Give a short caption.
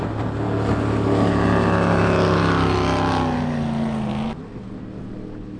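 Performance powerboat engines running at speed as boats pass one after another, swelling as they approach.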